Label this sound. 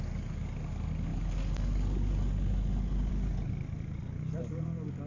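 all-terrain vehicle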